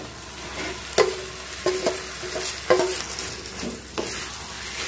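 Boiled whole green moong dal tipped into a hot wok of fried onion masala and stirred in with a spatula: a steady sizzle with scraping, a few clinks, and sharp knocks of utensils on the wok about one, three and four seconds in.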